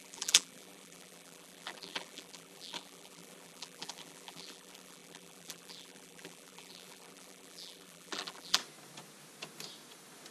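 Tools and parts being handled, giving scattered light clicks and clinks over a faint steady hiss, with a louder cluster of clicks about eight to eight and a half seconds in.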